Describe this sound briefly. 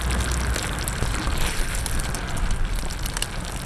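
Wood campfire crackling under an iron frying pan while the hamburger stew simmers and bubbles in its sauce.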